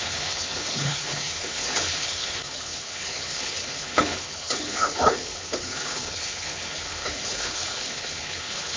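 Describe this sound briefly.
Tomato masala sizzling in a metal karai, with a spatula stirring and scattered sharp clicks as it strikes the pan.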